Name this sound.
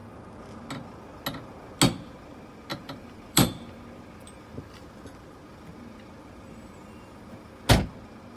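hammer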